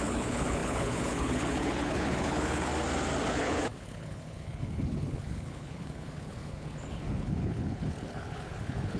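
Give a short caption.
Heavy diesel container trucks on a road: a deep steady engine drone with tyre and road noise as the trucks pass.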